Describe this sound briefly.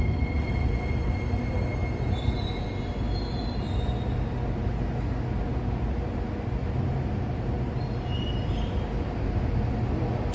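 Kawasaki Heavy Industries–Nippon Sharyo C751B metro train pulling into the station and slowing to a stop.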